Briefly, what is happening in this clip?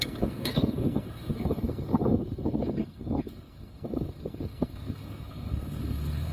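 Fuso dump truck's diesel engine running steadily while its tipper bed is raised to dump a load of soil.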